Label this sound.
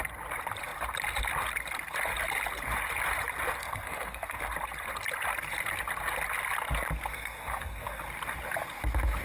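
water splashing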